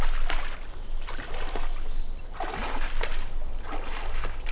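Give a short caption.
Shallow water sloshing and splashing in irregular strokes as Highland cattle wade through a pond.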